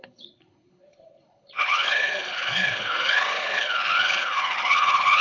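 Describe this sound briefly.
Hand-cranked geared DC motor, salvaged from a children's ride-on toy and working as a generator, whining through its gear train as it is turned by hand to charge a phone, the pitch wavering up and down with the cranking speed.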